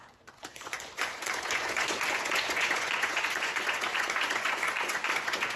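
Audience applause: a first sharp clap, a few scattered claps, then dense steady clapping from about half a second in.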